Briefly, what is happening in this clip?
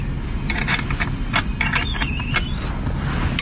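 Irregular metal clicks and short scrapes of hand tools working on the fittings of a new natural gas service riser as it is tightened, over a steady low hum.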